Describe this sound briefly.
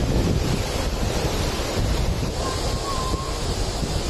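Steady roar of a large waterfall, heavy water pouring over and onto rock, with wind buffeting the microphone.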